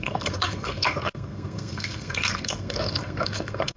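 Close-up eating sounds of biting into and chewing a red bottle-shaped candy: clusters of sharp clicks and mouth smacks, heaviest about a second in and again around two and a half seconds in.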